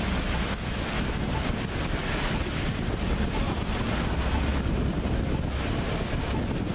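Steady outdoor street noise: wind on the microphone over the rumble of passing traffic.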